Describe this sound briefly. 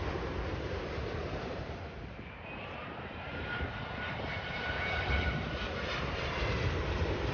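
Jet airliners on final approach passing low overhead one after another: a steady jet engine rumble with whines that slide down in pitch as each aircraft goes by. The sound changes abruptly several times as one recording gives way to the next.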